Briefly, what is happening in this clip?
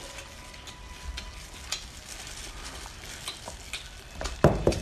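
Wet crackling and squelching as hands pull apart a sauce-covered crab and other seafood.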